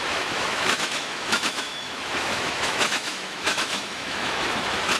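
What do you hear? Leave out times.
A long freight train's cars, mostly autorack cars, rolling past, their wheels banging over a railroad diamond crossing in a loud, continuous, irregular clatter of sharp knocks.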